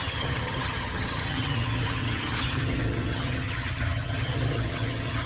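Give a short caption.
Insects droning in a steady high-pitched trill, with a few faint short bird chirps and a low steady hum underneath.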